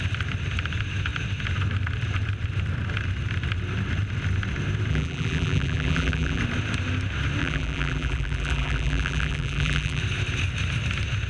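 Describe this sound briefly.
Dirt-track race truck engine running at racing speed, heard onboard.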